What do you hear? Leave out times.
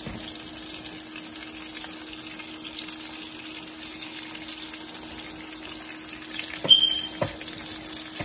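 Flour-dredged winter flounder fillets frying in oil in a pan.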